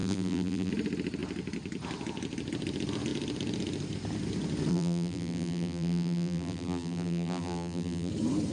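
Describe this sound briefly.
Several motorcycle engines running and revving, their pitches rising and falling over one another.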